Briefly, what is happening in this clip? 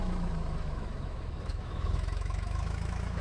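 Swaraj 744 FE tractor's three-cylinder diesel engine running while stuck in deep mud.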